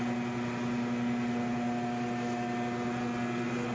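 Commercial pasta sheeting machine running: a steady electric motor hum made of a few fixed tones.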